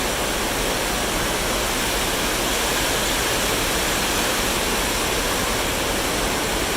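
Steady, even outdoor background noise, a plain hiss with no distinct events in it.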